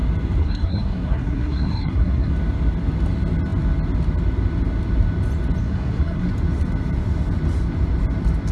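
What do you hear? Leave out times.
Boeing 737-800's CFM56 jet engines at taxi power, heard inside the cabin as a steady low rumble.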